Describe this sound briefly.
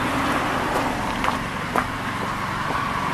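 Street traffic: a car going by on the road.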